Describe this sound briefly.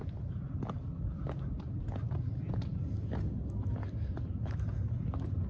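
Footsteps on a cobblestone path.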